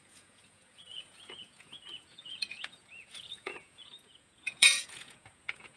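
Plastic bottles of liquid being handled, with scattered knocks and clicks and one sharp, louder knock about four and a half seconds in. Short high chirps run throughout.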